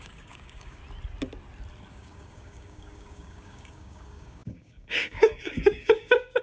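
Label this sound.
cat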